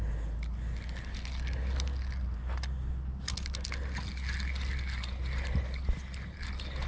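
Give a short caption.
Steady low wind rumble on a body-worn action-camera microphone, with scattered light clicks and rattles from a spinning reel being cranked.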